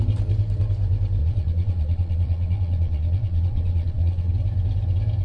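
The LS-swap V8 in a Chevrolet Caprice donk idling steadily, with a low, even exhaust note.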